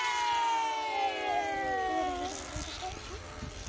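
Released rocket balloons squealing as the air rushes out of them: a drawn-out whine whose pitch falls slowly and which fades out about two and a half seconds in.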